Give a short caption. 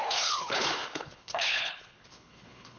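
Film fight soundtrack: a martial artist's high-pitched, wavering battle cries, several in a row, mixed with thuds of blows from a staff and nunchaku fight.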